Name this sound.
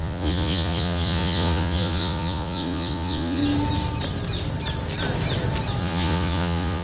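feather plucking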